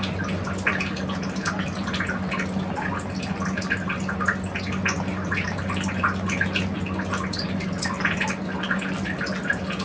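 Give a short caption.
Four kittens eating wet cat food from bowls: a continuous wet patter of chewing, licking and smacking, many small clicks overlapping. A steady low hum runs underneath.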